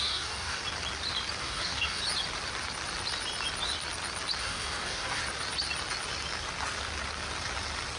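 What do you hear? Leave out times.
Steady monsoon rain hiss.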